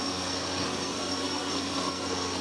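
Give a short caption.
CNC machining center's spindle running steadily at high speed as a small end mill cuts the helical thread of a metal worm shaft held on a fourth-axis rotary table: a steady mechanical whine with a high, constant tone.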